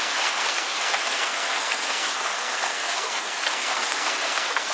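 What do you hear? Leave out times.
Water lapping and splashing with rain falling, a steady, even wash of sound.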